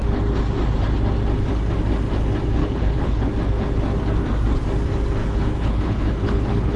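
Heavy pumping machinery running constantly while pumping out a pump station: a steady, deep engine drone.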